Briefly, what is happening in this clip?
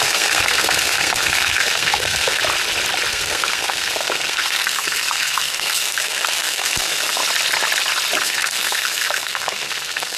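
Hot oil sizzling and crackling steadily as a whole ostrich leg deep-fries in a large wide pan.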